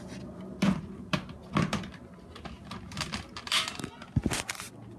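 Sharp plastic clicks and knocks from handling an upright vacuum cleaner while its motor is off, about six in all, the loudest about a second in and near four seconds in.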